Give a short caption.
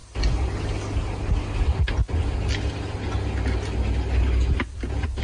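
Plastic dechlorinator filter housing being worked on by hand: scattered clicks, knocks and scrapes as the bowl is taken off and the cartridge is offered back in.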